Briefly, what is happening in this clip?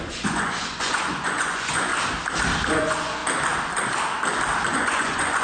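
Table tennis rallies: a celluloid-type plastic ball clicking off the bats and the table in quick runs of hits, with short pauses between points.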